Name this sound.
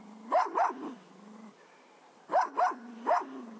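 dog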